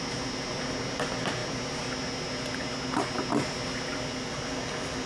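A few light clicks and taps as a pen and a python egg are handled on a worktable: two small clicks about a second in, then a sharper knock and click a little past three seconds, the loudest of them. A steady hum runs underneath.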